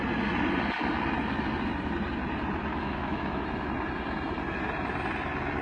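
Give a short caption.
Steady engine noise from vehicles at the roadside.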